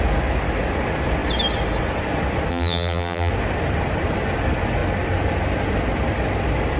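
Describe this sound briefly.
Steady low rumbling background noise.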